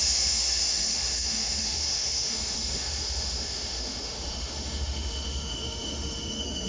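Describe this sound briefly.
South Western Railway electric multiple-unit train moving slowly through the station over a steady low rumble.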